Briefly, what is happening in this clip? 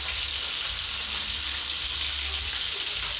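Whole tilapia frying in hot oil in a frying pan, a steady sizzle.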